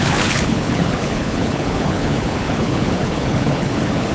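A magnet on a rope splashing into canal water, the splash dying away within the first half second. Then a steady rush of water from a weir.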